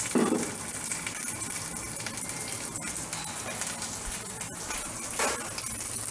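Tempering of mustard seeds, urad dal and green chillies sizzling steadily in hot oil in a kadai, with fine crackles as they fry.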